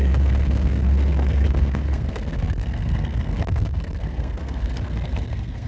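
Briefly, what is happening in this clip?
London black cab's engine running as the cab drives, heard from inside the cab with road and tyre noise.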